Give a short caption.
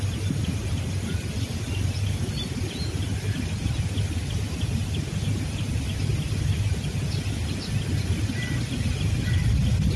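Outdoor ambience.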